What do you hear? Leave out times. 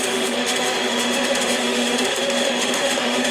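Harbor Freight 7x10 mini lathe running steadily, spinning an aluminium chainsaw piston in its chuck fixture: an even motor and gear whine with a few constant tones.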